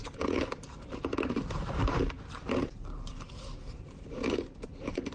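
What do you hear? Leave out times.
Close-up crunching of purple crushed ice being bitten and chewed, many rapid irregular crunches.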